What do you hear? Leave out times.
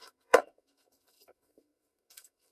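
Close handling noise from hands working a wig and a small product bottle: rustling and a series of sharp clicks.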